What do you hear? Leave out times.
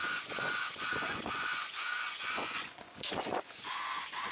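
Wagner Control Pro 250M airless paint sprayer running while spraying.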